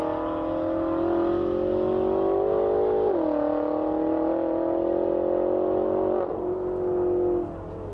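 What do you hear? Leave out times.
BMW M5 F10's twin-turbo V8 with an Akrapovic exhaust idling at low rumble.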